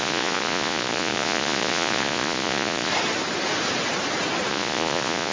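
Steady rushing of the Ganga in heavy flood, its fast muddy current surging past.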